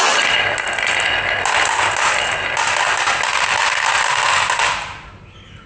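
Glass marbles rolling down a wooden track and dropping into the plastic bed of a toy dump truck, clicking and clattering against each other in a dense run. The clatter dies away about four and a half seconds in.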